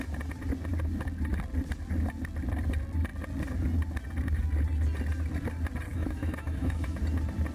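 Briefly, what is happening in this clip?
Mountain bike rolling fast over a dirt singletrack, heard through a camera mounted on the bike: a heavy, steady rumble of wind and trail vibration, with frequent rattling clicks and knocks from the bike over bumps.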